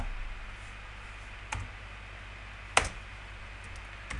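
Four sharp computer clicks spaced about a second or more apart, the loudest about three seconds in, made while editing an on-screen equation. A faint steady low electrical hum runs underneath.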